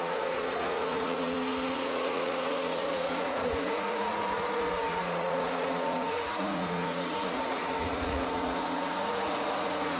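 Dirt Devil Endura Max upright vacuum cleaner running steadily as it is pushed over carpet, a loud motor hum with a high whine whose pitch shifts slightly a couple of times.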